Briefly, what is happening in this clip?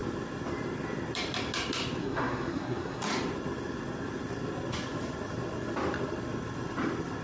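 Scattered sharp knocks and clicks.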